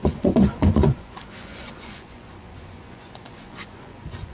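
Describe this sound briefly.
Handling noises at a desk.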